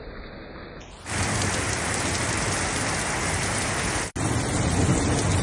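Heavy rain pouring down, a loud steady hiss that starts abruptly about half a second in, breaks off for an instant midway, and then carries a deeper rumble. Before and after it, a fainter, duller rain hiss.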